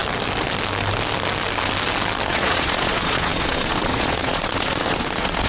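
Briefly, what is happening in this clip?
Steady rain falling on wet paving, a dense even patter of close drops that runs on without a break.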